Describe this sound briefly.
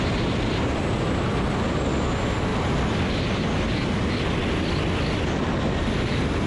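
Weight-shift microlight trike in flight: its engine and rear pusher propeller run steadily at cruise, mixed with heavy wind rush over an exposed microphone.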